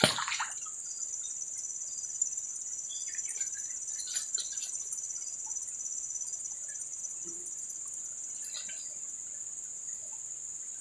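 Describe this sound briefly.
Steady high-pitched drone of insects in riverside forest, with scattered short bird chirps.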